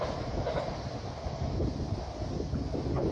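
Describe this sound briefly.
A Gatwick Express electric multiple unit passing on the main line, with rumble and wheel noise on the rails.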